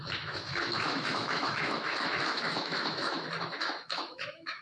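Audience applauding, thinning out to a few scattered claps near the end.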